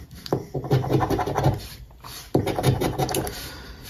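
A coin scraping the scratch-off coating from a lottery ticket in quick, short strokes, with a brief pause about halfway through.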